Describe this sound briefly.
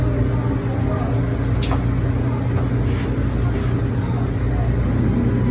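Steady low mechanical hum.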